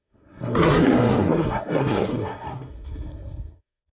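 A lion's roar in two long surges, the second weaker and trailing off, stopping just before the end.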